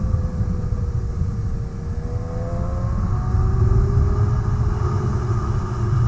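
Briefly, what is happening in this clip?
Sport motorcycle engine heard from on board while riding.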